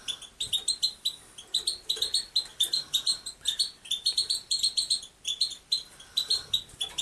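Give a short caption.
Female European goldfinch singing: fast runs of high twittering chirps in phrases.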